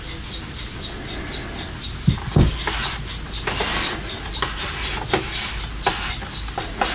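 Impex Rhythm 7RM008 mechanical mantel clock being handled, its movement ticking faintly. About two seconds in, one knock with a low thud as its plastic case is set down on a hard surface. Then light rubbing and small knocks from a hand on the case.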